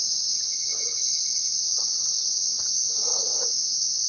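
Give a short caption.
A steady, high-pitched chorus of insects droning without a break.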